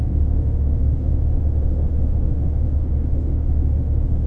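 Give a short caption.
Car driving at a steady pace, heard from inside the cabin: a constant low rumble of road and engine with a faint steady engine drone above it.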